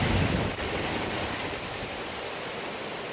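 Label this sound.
wind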